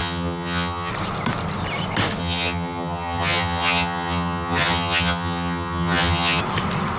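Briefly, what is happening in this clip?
Ontario RTAK II large fixed-blade knife chopping into the trunk of a thin, half-dead tree.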